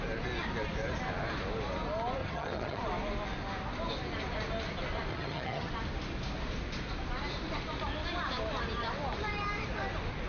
ZhuChang Park, Taipei City - In the corner of the park
In the corner of the park, Community-based park, Traffic Sound, A group of people chatting, Binaural recordings, Zoom H4n+ Soundman OKM II